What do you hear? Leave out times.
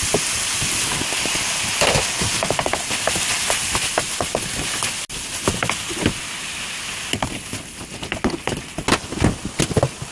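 Squid stir-frying in a wok with red pepper paste: a steady sizzle, with a wooden spoon clacking and scraping against the pan many times.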